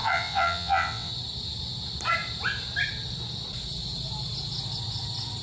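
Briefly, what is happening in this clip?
Steady high chirring of crickets with a dog barking in short quick runs.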